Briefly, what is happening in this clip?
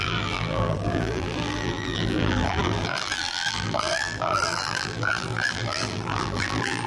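Pigs squealing.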